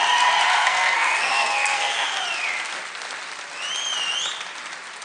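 Audience applauding and cheering, with high whoops over the clapping. The applause is loudest in the first couple of seconds and fades in the second half, with one more whoop about four seconds in.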